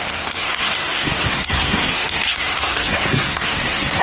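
A landed patin catfish flopping in a landing net on the grass: a few soft thuds and rustles over a steady hiss.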